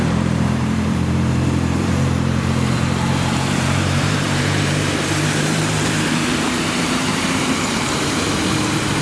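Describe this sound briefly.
Road traffic: a steady wash of vehicle noise.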